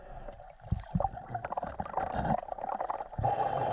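Underwater river sound, heard from below the surface: a steady muffled rush of water, with scattered clicks and low knocks as a gloved hand digs through the silt and stones of the riverbed.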